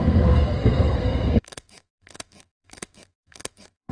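Train running, a steady low rumble, which cuts off abruptly about one and a half seconds in. Four camera shutter clicks follow in even succession, each a quick double click, about two-thirds of a second apart.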